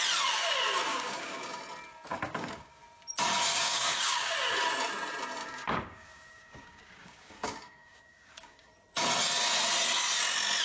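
Electric miter saw cutting boards: three cuts, one at the start, one about three and a half seconds in and one about eight and a half seconds in. Each begins with a sudden loud burst as the blade goes through the wood, then the blade winds down in a falling whine.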